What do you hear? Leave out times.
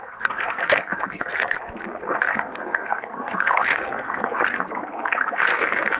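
Underwater water noise heard through a submerged camera while snorkeling.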